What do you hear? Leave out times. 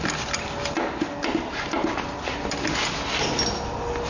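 Metal clicks and clacks of a Honda CR125 gearbox's exposed shift mechanism being worked by hand: the shift drum and shift pawls ratcheting in irregular clusters as the shifter is moved through the gears. It is a test of a gearbox that will not shift out of third gear, where a shift part catches on a piece of metal that the owner thinks was installed the wrong way round.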